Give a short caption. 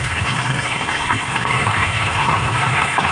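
A whole marinated chicken deep-frying in hot refined oil in a karahi kept on a low fire: a steady sizzle with small scattered crackles and spits.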